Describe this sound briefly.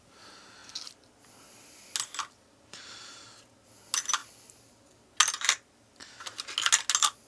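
Small metal shim washers clinking and rattling as they are sorted by hand, in a few short clusters of clicks.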